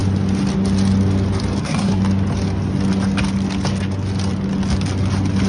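Steady low hum of supermarket freezer cases, with a few faint rustles and clicks over it.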